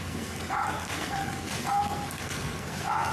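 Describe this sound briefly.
Footsteps in rubber boots crunching through dry fallen leaves, a fine crackling with scattered sharp clicks.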